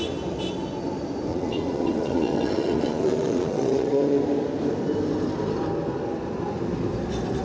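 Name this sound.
tram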